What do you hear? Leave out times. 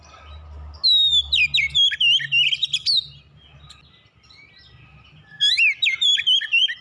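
Oriental magpie-robin (kacer) singing.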